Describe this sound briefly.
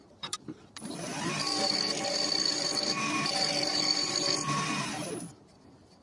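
Wood lathe motor started and stopped repeatedly.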